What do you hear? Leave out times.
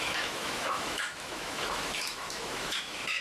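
Close-miked eating.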